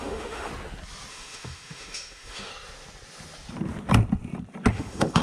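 Handling and rustling noise of someone moving about in a small boat, with several sharp knocks and clatter. The loudest knock comes about four seconds in and a quick cluster follows about a second later.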